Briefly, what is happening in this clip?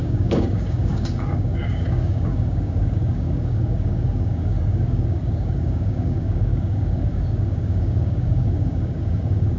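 Steady low mechanical hum of room machinery, such as a refrigerator or ventilation.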